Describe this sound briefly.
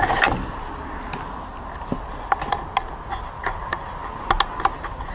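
Footsteps and handling noise: scattered sharp clicks and knocks.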